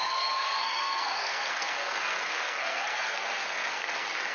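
Studio audience applauding steadily, with a drawn-out cheer rising over the clapping in the first second and a half and a shorter one about three seconds in.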